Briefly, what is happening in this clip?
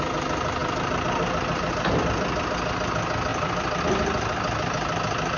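Forklift engine running steadily as it pushes a machine frame into a shipping container.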